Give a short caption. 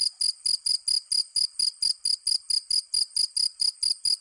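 Field cricket (jangkrik sawah) calling.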